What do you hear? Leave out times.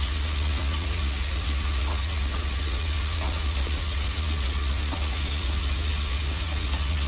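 Curry frying in oil in a pan, a steady sizzle as pre-cooked shrimp are dropped in by hand, with a few faint taps and a low hum underneath.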